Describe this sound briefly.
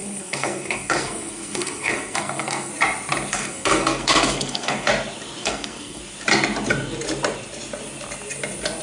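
Plastic parts of a Jacob Delafon toilet cistern's flush valve being handled and fitted together with their rubber seal: irregular light clicks and knocks.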